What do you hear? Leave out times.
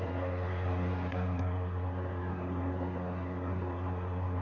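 Cabin sound of a Dash 8-Q400 in flight: the steady low drone of its twin turboprop engines and propellers over a hiss of airflow.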